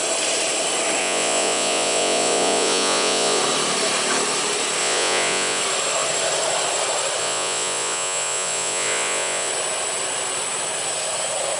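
Steady hiss of outdoor background noise, even throughout, with no calls or sudden sounds.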